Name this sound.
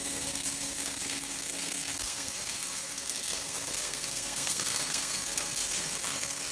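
welding arc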